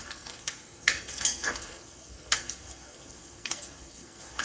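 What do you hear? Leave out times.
Mussel shells clattering against each other and a stainless steel pot as they are stirred with a wooden spatula, in irregular clicks and knocks.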